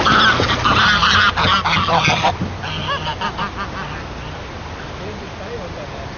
velbert neviges, schloss hardenberg, gänseteich
mittags am gänseteich
soundmap nrw: social ambiences/ listen to the people - in & outdoor nearfield recordings